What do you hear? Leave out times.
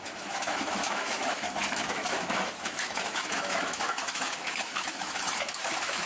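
Bramidan 4-X30 vertical baler's hydraulic press plate crushing a load of steel tin cans.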